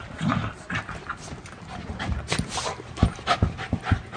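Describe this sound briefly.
Dogs panting hard and scuffling while they play-fight, with many short, sharp sounds of mouthing and bumping.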